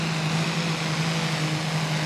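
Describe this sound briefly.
Light pro stock pulling tractor's 466 cubic inch diesel engine running flat out at a high, steady pitch under the load of a pulling sled.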